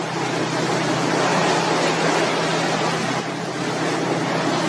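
Steady rush of wind and sea water on the deck of a moving patrol vessel, over the low, steady hum of the boat's engine.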